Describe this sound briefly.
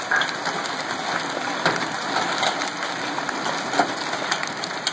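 Heavy hailstorm with rain: a dense, steady hiss of falling rain and ice, broken by scattered sharp cracks of large hailstones striking hard surfaces.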